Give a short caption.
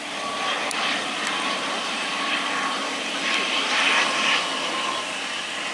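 Twin-turboprop ATR 72-600 airliner on landing approach, its engines and six-blade propellers droning as it passes low overhead.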